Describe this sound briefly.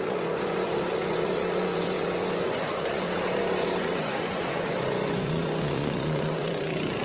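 Outboard motor pushing an aluminum Grumman sport boat along at speed. The engine runs steadily, its note shifting a couple of times.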